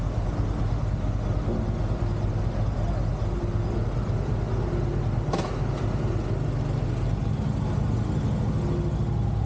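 A large engine running steadily with a low rumble. A single sharp click comes about five seconds in.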